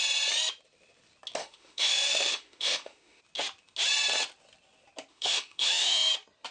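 Cordless drill running in four short spurts of under a second each, a steady whine, backing out the screws that hold an old RV air conditioner's control box to the ceiling. Small clicks and knocks come between the spurts.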